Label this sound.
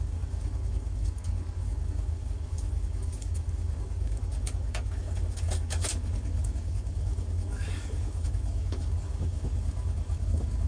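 truck engine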